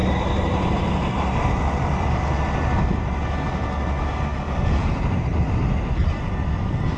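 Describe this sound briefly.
Wind rushing over a bicycle camera's microphone, mixed with road traffic noise while riding.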